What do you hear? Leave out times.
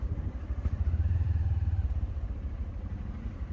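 Steady low rumble of a motor vehicle's engine running close by.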